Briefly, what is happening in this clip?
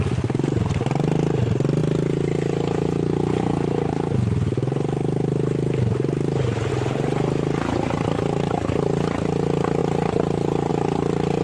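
Motorcycle engine idling with a slow chug.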